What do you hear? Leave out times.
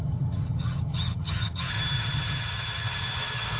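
Cordless drill boring a 3/16-inch bit through a steel pipe gate post, with cutting fluid, enlarging a smaller pilot hole.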